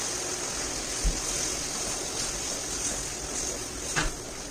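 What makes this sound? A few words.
pouring liquid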